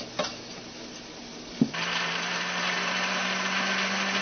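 Countertop blender switched on with a click about two seconds in, then its motor running steadily as it purées boiled guajillo chiles, tomato, onion, garlic and spices with some of their cooking water into a chile sauce.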